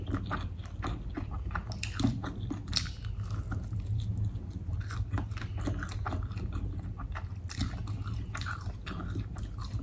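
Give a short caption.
Close-miked chewing and biting of chicken wings: irregular wet mouth clicks and small crunches, with a couple of sharper, louder clicks, over a low steady hum.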